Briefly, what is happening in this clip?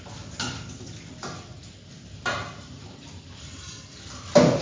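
Metal pots and dishes knocking together while being washed at a kitchen sink: a few light clinks.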